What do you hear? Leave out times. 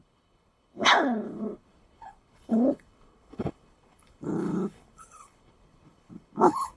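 Three-week-old Standard Poodle puppies play-growling and giving small yaps as they wrestle, in a string of short separate growls with pauses between.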